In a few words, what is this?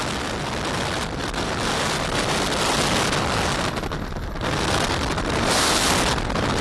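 wind noise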